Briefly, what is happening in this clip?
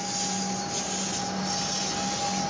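Melbourne suburban electric train pulling away from the platform: a steady electric hum and rumble that grows louder as it gathers speed.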